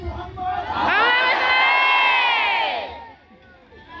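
A large crowd of voices calling out together in unison: one long drawn-out shout of about two seconds, its pitch rising and then falling away.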